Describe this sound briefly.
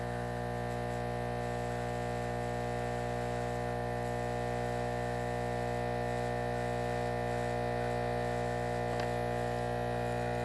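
Hot air rework station running while it heats the connector: a steady electrical hum made of a stack of even tones, growing slowly a little louder.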